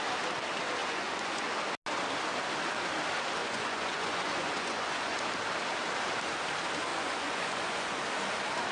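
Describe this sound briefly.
Muddy flash-flood water from a seasonal torrent rushing down a street over rocks and gravel, mixed with steady rain: a dense, even rushing noise.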